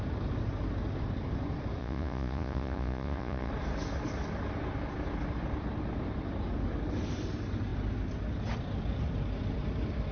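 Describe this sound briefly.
Scania P truck's diesel engine idling steadily.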